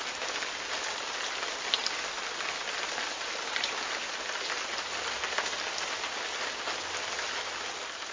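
Steady rain: an even hiss with scattered drop ticks, cutting off suddenly near the end.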